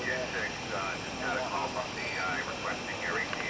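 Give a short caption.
Steady outdoor background rumble and hiss.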